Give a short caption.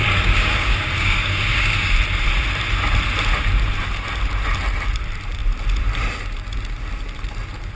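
Edges hissing and scraping on packed snow during a downhill run, with wind rumbling on the action-camera microphone.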